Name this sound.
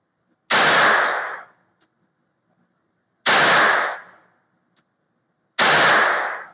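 pistol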